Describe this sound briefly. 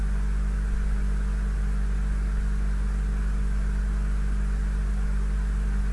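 Steady low electrical hum with an even hiss, constant throughout, with no distinct events.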